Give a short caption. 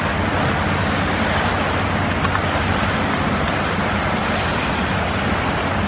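Steady low hum with an even hiss of wind over it, unchanging throughout.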